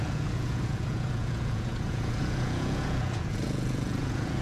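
Cruiser motorcycle engine running steadily at low road speed, heard from the rider's seat.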